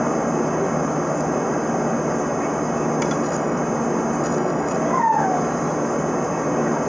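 Low steady room hiss, with one short falling whine about five seconds in.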